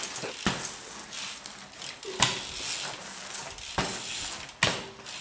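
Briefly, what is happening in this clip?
BMX bike ridden on a concrete floor: tyres rolling and the rear hub's freewheel ratchet clicking, with several sharp knocks as the wheels and frame hit the concrete.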